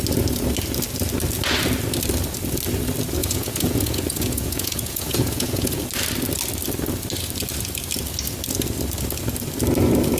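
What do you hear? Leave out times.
Crackling fire: irregular sharp pops and snaps over a steady low rushing sound.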